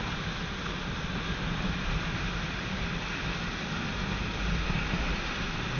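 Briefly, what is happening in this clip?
Whitewater on the Upper Salt River rushing and splashing around a raft.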